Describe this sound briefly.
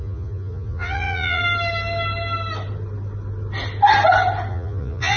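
Tabby cat meowing: long drawn-out meows that sag slightly in pitch.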